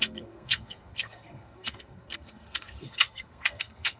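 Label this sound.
clicking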